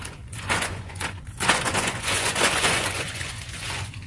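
Clear plastic garment packaging crinkling and rustling irregularly as a baby dress is handled and pulled out of its bag.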